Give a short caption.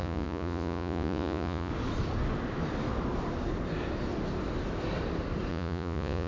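Steady wind and road noise from a bicycle ride along a city street, with car traffic running alongside.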